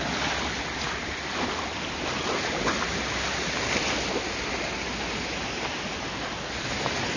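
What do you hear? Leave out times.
Small lake waves lapping on a gravel shore, with wind buffeting the microphone, and a few brief sharp sounds scattered through.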